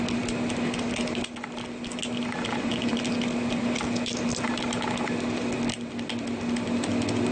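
Precision screwdriver backing tiny screws out of a plastic camera body: faint, irregular clicks and ticks from the bit and the hand-held case, over a steady low hum.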